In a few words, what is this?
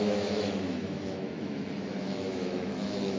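scooter engine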